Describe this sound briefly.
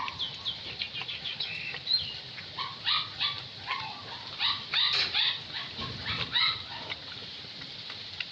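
A puppy eating wet rice from a bowl.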